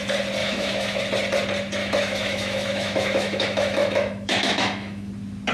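A spoon stirring a soapy bicarbonate of soda and water mix in a plastic measuring jug: a rapid, uneven scraping and ticking of the spoon against the jug. About four and a half and five and a half seconds in come two brief, louder clattering sounds.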